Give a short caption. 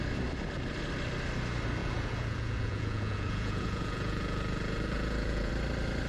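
Honda CRF300L Rally's single-cylinder four-stroke engine running while the bike rides a gravel road, its pitch rising and falling with the throttle.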